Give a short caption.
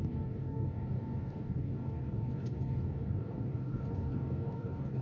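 Airbus A319 cabin noise heard from a window seat over the wing during the landing approach with flaps extended: a steady roar of engines and airflow.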